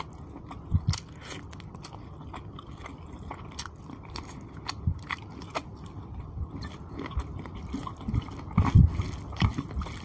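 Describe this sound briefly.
Close-miked eating of chicken curry and rice by hand: irregular wet chewing and biting, with smacking lips and the squelch of fingers mixing the saucy rice.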